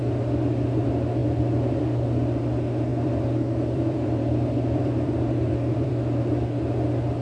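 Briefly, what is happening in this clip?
Steady mechanical hum with a low drone and a rushing noise, unchanging throughout.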